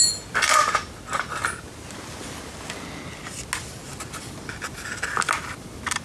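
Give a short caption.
Scattered light clicks, clinks and rattles as a plastic sprocket cover is fitted over a pole saw attachment's bar and chain.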